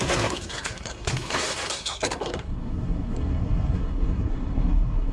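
Clattering and crackling of plastic and metal junk being shoved into a pickup truck bed, with sharp clicks, for about three seconds. It cuts off suddenly to a steady low rumble of the truck running, heard from inside the cab.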